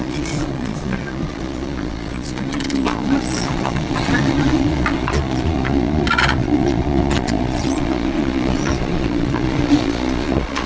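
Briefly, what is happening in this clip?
Cabin noise inside a moving Class 150 diesel multiple unit.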